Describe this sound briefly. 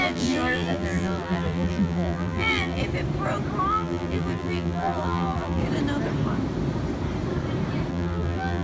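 Indistinct voices of people talking in a busy room, some of them high-pitched, over a steady low background rumble.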